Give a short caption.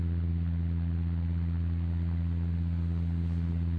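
Airliner cabin noise in cruise: a steady, low engine drone with a rushing hiss of air over it.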